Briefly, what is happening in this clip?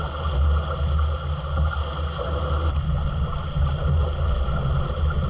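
Wind rumbling on the microphone over water washing along a small sailboat's hull.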